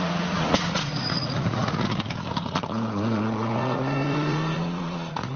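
Rally car engine under hard acceleration. A few sharp cracks come in the first three seconds. The note then dips and climbs steadily for about two seconds, broken by a sharp crack near the end.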